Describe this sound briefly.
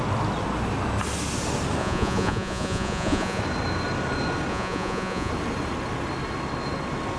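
A rail vehicle running.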